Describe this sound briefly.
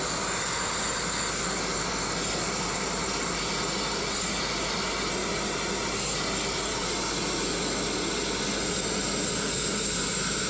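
Abrasive grit blasting: a stream of compressed air and grit from a hand-held blast nozzle hitting a steel truck chassis and stripping its blue paint and rust to bare metal.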